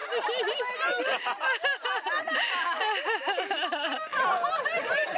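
A group of people laughing together, several voices overlapping, with snatches of talk mixed in.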